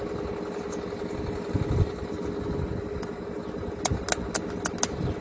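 A steady engine hum, with about five quick, light clicks a little after four seconds in as a plastic electrical connector is handled.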